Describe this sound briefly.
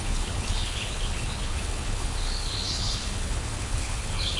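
Woodland songbirds singing: a few short phrases.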